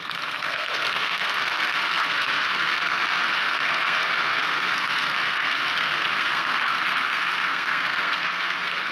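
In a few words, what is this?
audience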